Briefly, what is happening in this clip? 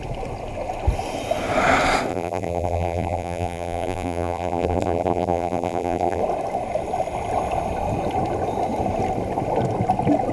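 Muffled underwater noise heard through a camera's waterproof housing, with three short bursts of scuba exhaust bubbles from a diver's regulator.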